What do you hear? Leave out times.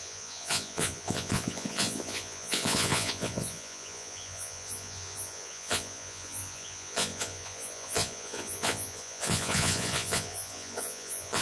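Irregular clicks, snaps and knocks of close handling, over a steady high insect drone of crickets or cicadas.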